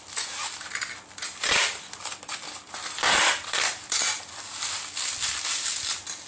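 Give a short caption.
Plastic bubble wrap crinkling and crackling as it is folded around a small box by hand.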